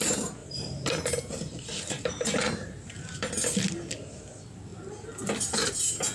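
Light metallic clinks and ticks from a wire fan guard being handled. A few scattered ticks come first, then a quieter stretch, then a quick run of ticks near the end.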